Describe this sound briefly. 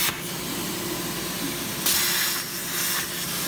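CNC plasma cutter torch cutting steel sheet.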